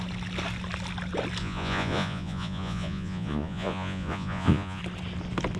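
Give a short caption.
Spinning reel cranking in a hooked bluefish, with small clicks and water sounds.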